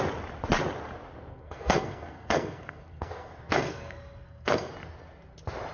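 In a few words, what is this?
pistol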